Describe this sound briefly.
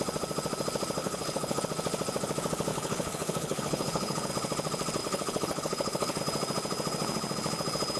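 Steady helicopter cabin noise: engine and rotor drone heard from inside the cabin, with two thin high whines held over it.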